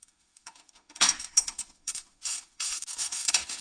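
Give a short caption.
Ratcheting wrench clicking as a front-suspension bolt is run down and tightened. The clicks come in several quick runs.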